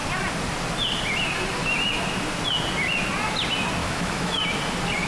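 A songbird giving a string of short chirping notes, about one or two a second, over a steady background hiss of outdoor ambience.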